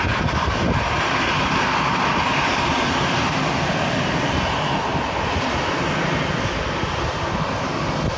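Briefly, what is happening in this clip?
Jet airliner engines running at taxi power, a steady rushing noise that swells and fades slightly. Wind buffets the microphone.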